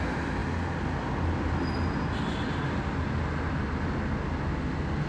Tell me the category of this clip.
Sound effects > Other mechanisms, engines, machines